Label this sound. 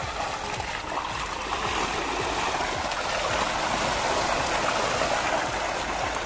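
fish splashing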